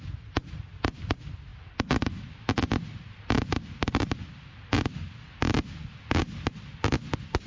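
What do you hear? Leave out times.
Aerial firework shells going off in a long, irregular series of loud sharp bangs, some in quick clusters, with a low rumble between them.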